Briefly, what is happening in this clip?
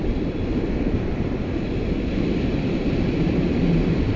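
Airflow from a paraglider's flight buffeting the camera's microphone: a loud, low, steady wind rush.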